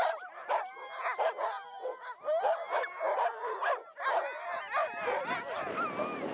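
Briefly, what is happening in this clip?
A team of sled dogs barking, yelping and howling over one another, the eager clamour of a team wanting to run.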